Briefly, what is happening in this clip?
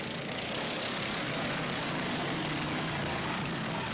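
Several racing ride-on lawn mower engines running together at close range, steady and loud.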